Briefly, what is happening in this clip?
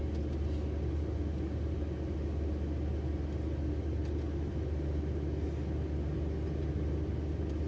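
Volvo FH 540 truck's diesel engine running steadily at low speed: a constant deep hum and rumble with no change in pitch.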